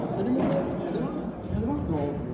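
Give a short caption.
Padel ball being struck and bouncing during a rally.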